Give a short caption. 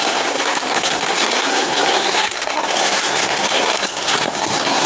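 Dense, continuous rattling and clicking of many small battery-powered toys running together on a plastic track.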